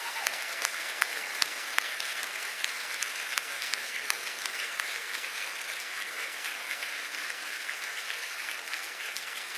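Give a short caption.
Audience applauding.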